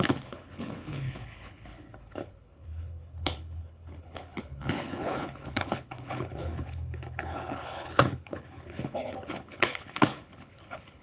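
Packing tape being picked at, peeled and torn off a cardboard shipping box: irregular scratching and crinkling with many sharp clicks.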